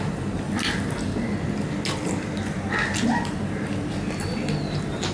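Eating by hand: fingers squishing rice and curry on a steel plate with a couple of sharp clicks against the metal, then wet chewing and lip smacks.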